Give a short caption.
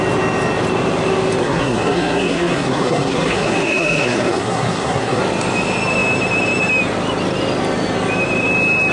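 Steady noise of a motorboat's outboard engine running, with wind and water.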